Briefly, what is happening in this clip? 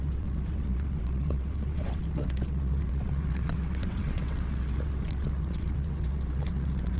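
A dog chewing crumbled food off a mat: many small, scattered clicks and crunches. A steady low hum runs underneath.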